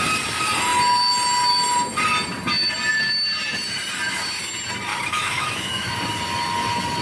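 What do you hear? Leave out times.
Freight train's cars (covered hoppers and a centerbeam lumber flatcar) rolling past, steel wheels rumbling and clattering on the rails.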